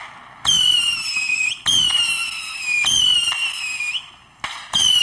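Whistling ground fireworks going off one after another: about five shrill whistles, each starting sharply, lasting about a second and sliding slightly down in pitch, with a short gap about two-thirds of the way through.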